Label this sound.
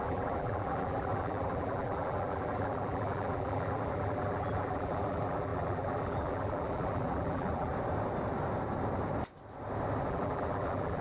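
diesel locomotive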